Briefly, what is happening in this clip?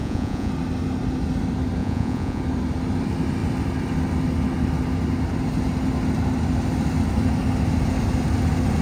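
John Deere combine running while harvesting soybeans through a MacDon FlexDraper header.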